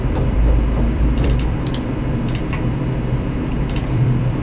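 A handful of light computer mouse clicks, irregularly spaced and some in quick pairs, over a low steady hum.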